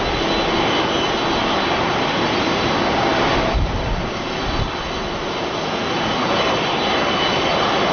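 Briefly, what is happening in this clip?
Boeing 747-400's four jet engines running at taxi power as the airliner taxis past, a steady jet noise with a few held tones.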